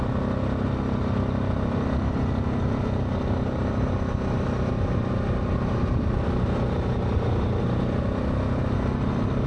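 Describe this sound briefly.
ATV engine running steadily at cruising speed while riding along a gravel road.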